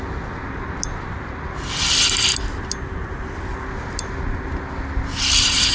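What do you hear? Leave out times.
Spinning reel being cranked to retrieve line, heard over a steady low rumble.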